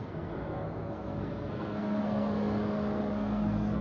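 Steady machinery hum of a heavy open-die forging press. About halfway through, a steady low tone comes in and the sound gets a little louder, holding until near the end.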